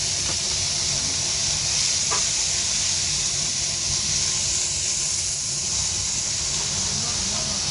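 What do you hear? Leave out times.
Skewered squid and mushrooms sizzling in oil on a hot flat-top griddle: a steady, even hiss.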